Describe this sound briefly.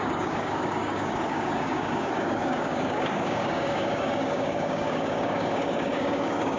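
Diesel engines of a JCB 3DX backhoe loader and a John Deere tractor running together while soil is loaded.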